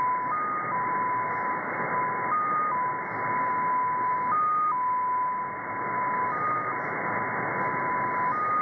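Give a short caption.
Russian XPA2 number station received on shortwave in upper sideband.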